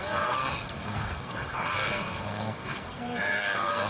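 Blue wildebeest calf calling three times, each call well under a second: the contact call of a calf separated from its mother.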